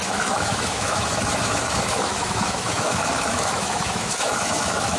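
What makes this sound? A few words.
pouring water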